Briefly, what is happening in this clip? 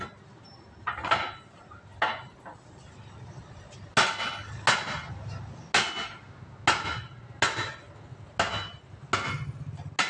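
Hammer blows on the steel wheel rim of a tractor-trolley tyre, a ringing metal clank with each strike, working the tyre bead loose from the rim for a puncture repair. A few scattered blows come first.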